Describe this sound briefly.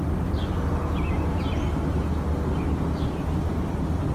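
Harbor Breeze 52-inch Classic Style ceiling fan running steadily with a low, even hum, while birds chirp now and then.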